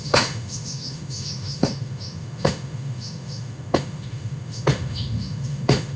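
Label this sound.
spade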